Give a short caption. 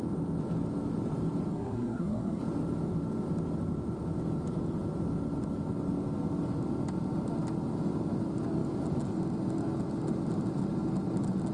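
Boeing 777-200's Pratt & Whitney turbofan engines running steadily at low power while the jet taxis, heard inside the cabin over the wing: a constant deep rumble with a steady whine on top.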